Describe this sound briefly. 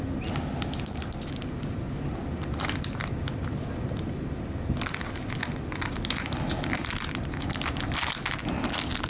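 Baking parchment (oven sheet) crinkling and crackling as fingers fold and press creases into an origami balloon, in clusters of sharp crackles with quieter spells between.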